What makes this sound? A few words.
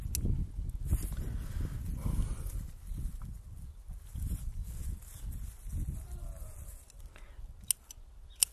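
scissors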